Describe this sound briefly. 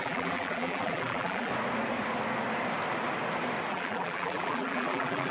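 O gauge model trains running past on the layout's track.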